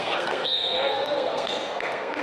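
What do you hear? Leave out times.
Indoor basketball game: a basketball bouncing on a hardwood court amid the voices of players and spectators, echoing in a large hall, with many short sharp knocks throughout.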